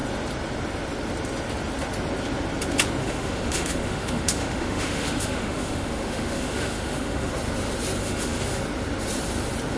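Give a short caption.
Passenger coach rumbling steadily as the train rolls slowly through a station, heard from inside the carriage.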